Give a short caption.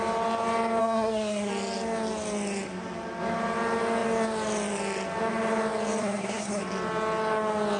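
Super FJ formula race car engine running continuously under load, its pitch slowly sagging and climbing again as the revs change.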